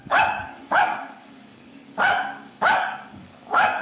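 A Shih Tzu barking five short, sharp barks in quick pairs, demand barking up at its owner for bread.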